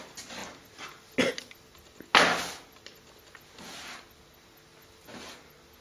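Hands kneading shortcrust pastry dough on a wooden board: soft pressing and rubbing, with two short louder sounds about one and a half and two and a half seconds in, the second the loudest.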